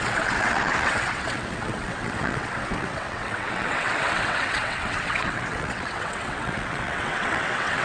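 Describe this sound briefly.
Small waves washing up a sandy beach.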